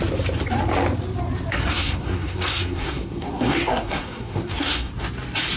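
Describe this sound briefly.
Kitchen handling noises: a plastic colander and items being moved about, with a few short clicks and knocks, over a steady low hum.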